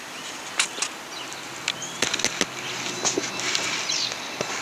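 Scattered sharp clicks and taps from a spinning rod and reel being handled for a cast, the loudest three in quick succession about two seconds in. Faint bird chirps can be heard behind them.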